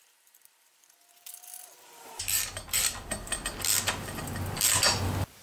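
Hand socket ratchet clicking and rasping in short runs as it runs down the bolts holding a crank pulley holding tool, starting about two seconds in and cutting off suddenly near the end.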